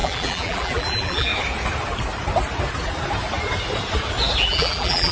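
Birds chirping in short high calls, more of them from about four seconds in, over steady background noise.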